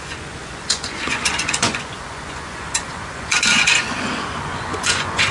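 Scattered light clicks and scrapes of a small screwdriver and plastic parts being worked inside a Technics CD changer's mechanism, as an adjustment is turned clockwise. There is a short cluster of clicks about three and a half seconds in.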